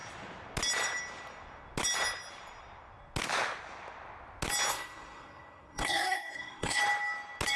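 Glock 19 9mm pistol fitted with a 16-inch barrel firing eight shots at roughly one a second, the last three a little quicker. Each shot is followed by the ring of a steel plate target being hit, dying away over about a second.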